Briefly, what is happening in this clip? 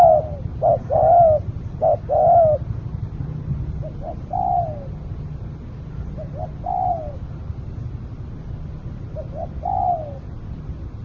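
Spotted dove cooing.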